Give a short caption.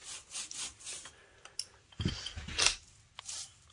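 Small paint roller rolling oil-based polyurethane onto pine window casing: repeated short, scratchy rubbing strokes.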